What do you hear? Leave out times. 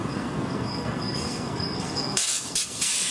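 VIA Rail Siemens Venture passenger coaches rolling past along the rails, with a steady rumble of wheels on track and a faint intermittent wheel squeal.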